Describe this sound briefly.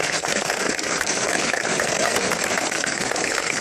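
Crowd applauding: a dense wash of hand clapping with sharper single claps standing out.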